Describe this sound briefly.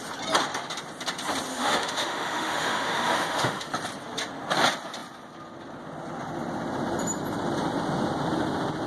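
Automated side-loading garbage truck.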